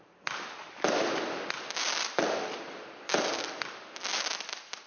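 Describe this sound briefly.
A 12-shot consumer fireworks cake with 0.8-inch tubes firing in quick succession: a string of sharp bangs as the shells lift and burst, each dying away in a crackling tail from the crackler effects.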